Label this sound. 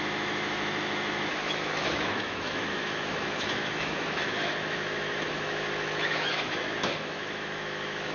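sawmill engine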